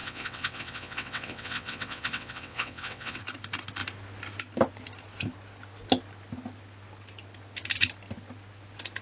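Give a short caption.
Precision screwdriver driving Torx T8 screws into the plastic cyclone assembly of a Dyson V10. Spells of rapid fine clicking come as the screwdriver is turned, broken by a few sharper single clicks, over a faint steady hum.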